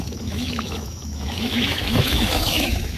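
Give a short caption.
Halo Rover off-road hoverboard riding over a concrete path: the motor whine wavers up and down in pitch under a steady low rumble.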